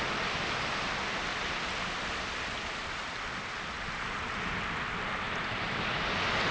Waves breaking on the sea shore. Recorded on a Zoom H1n with two Clippy EM272 mics each clipped into a side pocket of a backpack.